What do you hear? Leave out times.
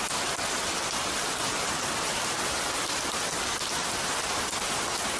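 Steady rain falling, a constant hiss with scattered sharp ticks of individual drops striking close by.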